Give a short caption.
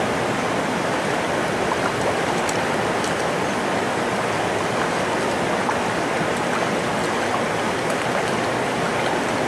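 Creek water flowing with a steady, even rush.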